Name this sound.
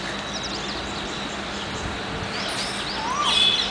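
weaver bird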